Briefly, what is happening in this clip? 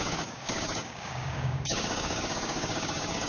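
MG42 machine gun firing blanks from a 50-round belt at its very fast rate of fire.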